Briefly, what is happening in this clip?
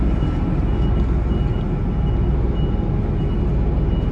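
Ferry's engine running with a steady low rumble, heard from its open deck.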